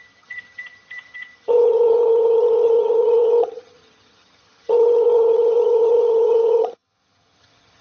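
A quick run of about five telephone keypad beeps as a number is dialled. Then come two long, steady ringing tones of an outgoing call, each about two seconds. The sound cuts off, and a faint line hiss with a low hum comes in as the call connects.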